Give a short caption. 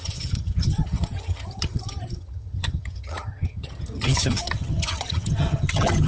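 Low voices talking over a steady low rumble, with scattered sharp clicks.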